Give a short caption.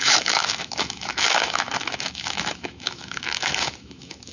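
Foil wrapper of a baseball trading-card pack crinkling and tearing as it is opened and handled.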